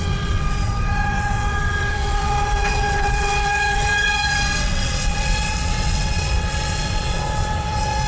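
Brushless electric motor and cut-down propeller of a radio-controlled F-22 Raptor model jet whining steadily in flight. The whine swells about three and a half seconds in, then its pitch shifts slightly. Wind rumbles on the microphone underneath.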